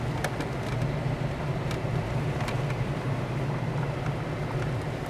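Steady drone of a car's engine and tyres heard from inside the cabin while driving, a low hum with a few scattered faint ticks.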